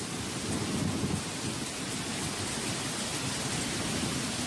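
Heavy tropical downpour falling on rainforest foliage, a steady hiss of rain, with a low rumble swelling about half a second in.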